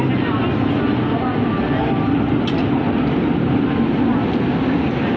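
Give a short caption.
Indoor shopping-mall ambience: a constant low hum with the murmur of voices in the background.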